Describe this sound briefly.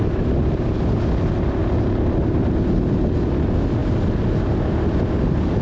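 Motorcycle engine running under way, its pitch rising and falling with the throttle, under heavy wind noise on the microphone.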